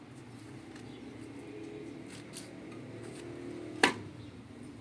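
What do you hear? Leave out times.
A handful of sharp knocks and clinks as concrete blocks and metal pieces are picked up and set down on a concrete yard, over a steady low hum.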